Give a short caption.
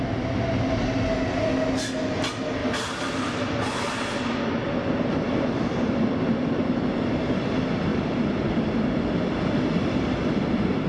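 Passenger trains running through a station.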